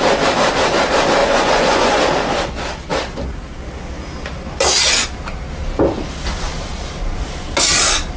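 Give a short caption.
Dry powdered Parian clay scraps being rubbed by hand through a wooden-framed sieve.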